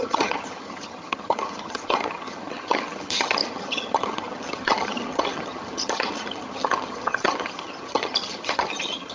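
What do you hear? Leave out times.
Tennis rally on a hard court.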